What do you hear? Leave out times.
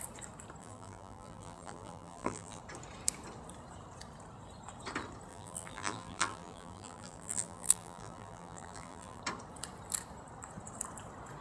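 Young rabbits biting and chewing a cucumber slice, with irregular crisp crunches.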